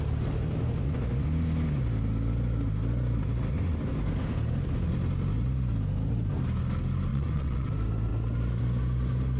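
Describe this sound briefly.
Suzuki GSX-S1000's inline-four engine running under way over steady wind rush.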